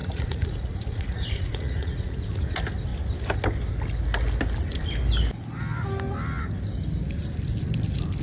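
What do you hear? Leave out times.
Wind rumbling on a phone microphone outdoors, with a few scattered clicks and knocks. Water trickles from a plastic bottle onto bare soil.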